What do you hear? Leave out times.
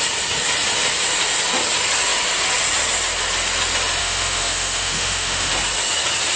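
Small narrow-gauge diesel shunting locomotive running, a steady low engine drone under a loud continuous hiss.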